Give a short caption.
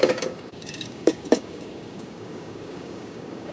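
Kitchen gear being handled: a scatter of sharp clicks and small clinks of dishes, jars and utensils.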